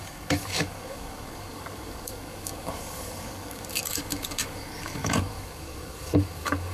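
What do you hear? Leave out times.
Light metallic clicks and ticks of steel pliers gripping and bending a thin metal wire.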